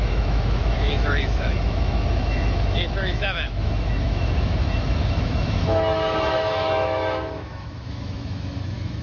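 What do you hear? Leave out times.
Freight train passing at close range.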